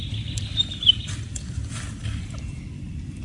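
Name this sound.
monkey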